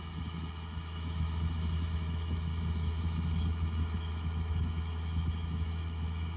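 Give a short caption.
John Deere 4955 tractor's six-cylinder diesel working under load while pulling a seed drill.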